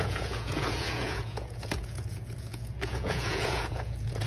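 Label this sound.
sponge paste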